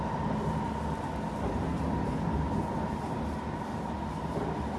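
Kawasaki C151 electric multiple unit heard from inside the car while running between stations: a steady low rumble of the running gear with a steady whine held at one pitch.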